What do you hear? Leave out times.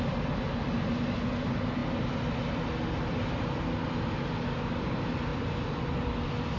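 Farm machinery running.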